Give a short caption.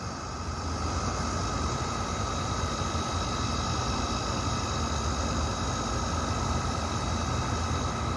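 Steady mechanical drone: a low rumble with several constant high whining tones over a hiss, unchanging throughout.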